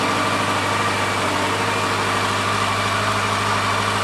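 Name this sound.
motorcycle engine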